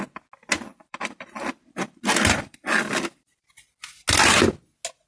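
Handling noise of a USB hub and its coiled cable being unwound and moved about: a run of short rustles and small clicks, with one louder rustle about four seconds in.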